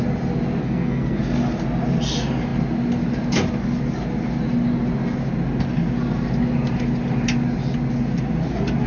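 Dover hydraulic elevator's pump motor humming steadily during an upward ride, heard from inside the cab. A few sharp clicks as buttons on the car's panel are pressed.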